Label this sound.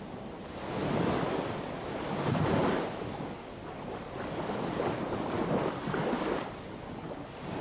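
sea waves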